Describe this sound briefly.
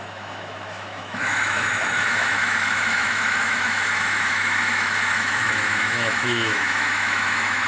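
Electrolux EWF10741 front-loading washing machine filling through its detergent drawer.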